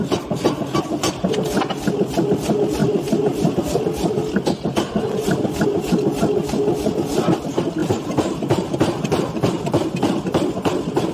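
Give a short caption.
Forging-shop machinery running steadily: a constant mechanical hum with a dense, fast rattle of ticks and no separate heavy blows.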